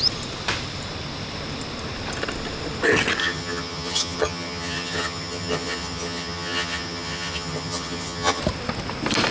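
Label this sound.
knife scraping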